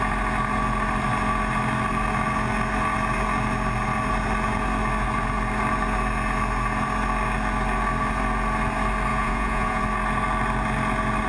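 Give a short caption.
Two-stroke 125cc IAME Leopard kart engine running with a steady, unchanging note.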